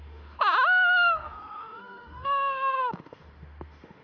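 A man's voice giving two long, high, cat-like wails: the first about half a second in and loudest, the second about two and a half seconds in, falling slightly and ending abruptly near three seconds.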